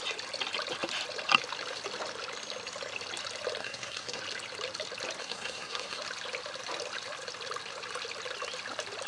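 Water poured slowly from a glass beaker, trickling onto potting soil in a plant pot as a steady, gentle dribble. A single sharp click comes a little under one and a half seconds in.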